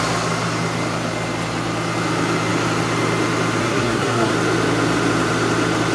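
Self-propelled crop sprayer's engine idling steadily, a low even hum.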